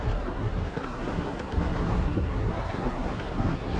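Wind buffeting the microphone over the wash of the sea, a loud, even rushing that rises and falls.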